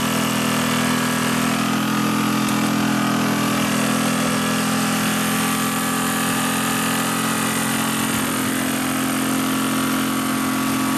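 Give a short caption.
Small single-cylinder engine of a Yamaha EF2800i generator running steadily on gasoline vapor fed through a hose and ball valve.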